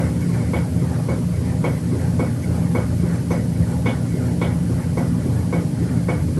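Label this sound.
ticking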